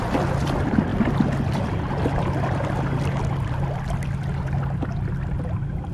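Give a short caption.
Water rushing and trickling along a small boat's hull under way, with scattered small splashes and a steady low hum underneath.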